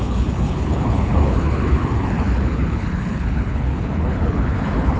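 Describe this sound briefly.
Steady road traffic noise: a continuous rush of passing cars, swelling now and then as a vehicle goes by.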